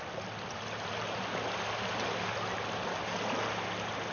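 Small waves washing on a shoreline: a steady hiss of moving water, with a faint low hum beneath it.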